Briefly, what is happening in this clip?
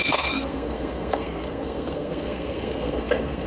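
People eating a meal: chewing and biting, with frequent small clicks of utensils against dishes.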